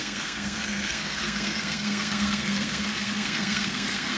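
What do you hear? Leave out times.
Plarail battery-powered toy locomotive running on plastic track: the small electric motor and gearbox give a steady whirring hiss as the wheels roll.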